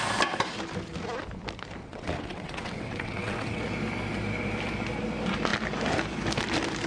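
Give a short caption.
Mushroom substrate wet-bagging machine cycling through fills: pneumatic cylinders snap its square knife valves open and shut, and pelletized substrate and water drop into plastic grow bags.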